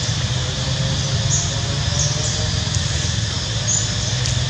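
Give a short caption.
Steady outdoor background with a constant low rumble, dotted with faint, short high-pitched squeaks.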